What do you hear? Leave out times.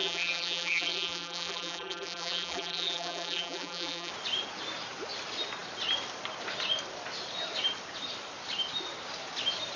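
Eurasian tree sparrows chirping: many short, high chirps.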